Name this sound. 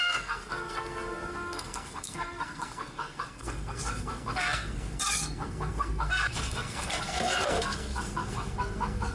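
chicken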